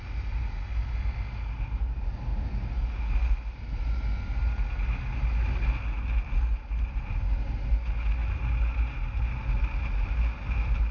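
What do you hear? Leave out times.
Motorcycle riding at road speed on a highway.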